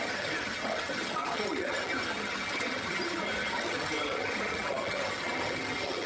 Główna, Sokołowsko, Poland - Weiss Weisslich 11e by Peter Ablinger
Weiss/Weisslisch 11e, performance Peter Ablinger
18 August 2019, ~12:00